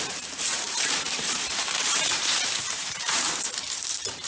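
Plastic stretch wrap being torn and pulled off a pallet, crinkling and crackling in irregular bursts.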